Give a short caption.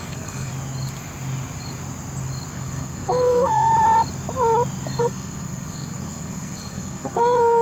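Hen vocalizing.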